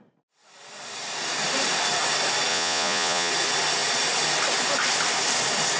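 Steady hiss of steam from a stationary LNWR 'Coal Tank' 0-6-2T steam locomotive, fading in about half a second in and cutting off just before the end.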